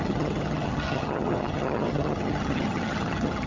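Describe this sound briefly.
A Eurocopter EC130 light helicopter runs at takeoff power: single turbine whine and rotor beat, steady and loud as it lifts off the apron and climbs away low.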